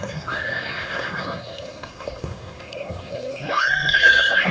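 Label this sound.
horse, chicken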